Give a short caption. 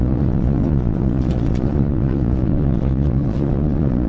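Steady low drone of engine and airflow noise inside an airliner cabin.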